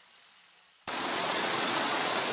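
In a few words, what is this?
rushing noise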